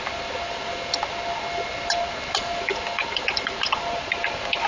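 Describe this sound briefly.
Computer keyboard keys clicking faintly as a password is typed.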